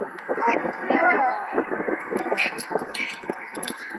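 An indistinct voice without clear words, with scattered short clicks.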